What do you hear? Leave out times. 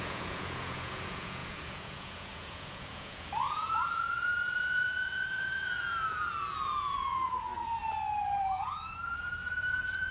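Fire engine's diesel engine running, getting louder and revving up as the truck passes close and pulls away.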